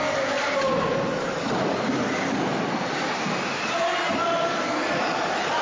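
Several 1/10-scale two-wheel-drive off-road RC buggies racing, their motors whining and rising and falling in pitch as they accelerate and brake, over the echo of a large hall.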